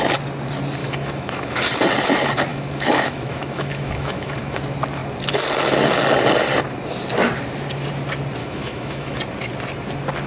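Noodles being slurped from a cup of instant ramen: a short slurp at the start, a longer one about one and a half seconds in, a brief one just after, and the loudest, longest slurp about five and a half seconds in.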